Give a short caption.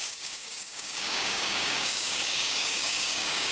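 Freight train of autorack cars rolling past, a steady loud noise of wheels on rail, with high-pitched wheel squeal coming and going several times.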